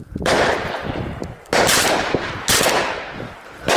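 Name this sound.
shotgun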